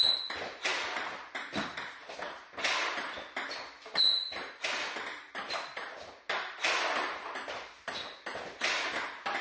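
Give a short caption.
Table tennis balls clicking sharply off a paddle faced with hard DHS Hurricane 2 Neo rubber and bouncing on the table, with the odd high ping. A few isolated clicks come first.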